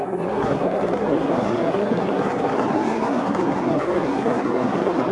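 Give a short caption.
Loud, steady wind rushing over the microphone of a camera carried on a bicycle coasting fast down a mountain road.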